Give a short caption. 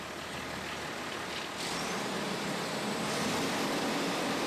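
Wheeled asphalt paver's diesel engine and machinery running loud and steady at close range while it lays bituminous hot mix.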